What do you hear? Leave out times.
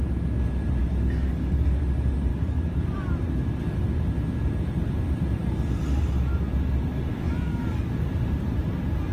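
Steady cabin roar of an Embraer E195's GE CF34-10E turbofan engines and airflow, heard from a window seat beside the engine, with a thin steady whine above the low rumble.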